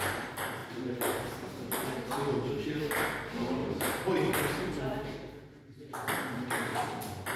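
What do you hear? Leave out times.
Table tennis rally: the ball clicking off paddles and the table in quick, repeated hits, with a short lull between points.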